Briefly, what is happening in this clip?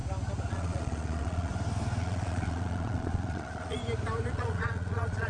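Motorcycle-drawn tuk-tuk heard from its passenger carriage while riding along a road: the motorbike's engine hums steadily, with road and wind noise and faint voices.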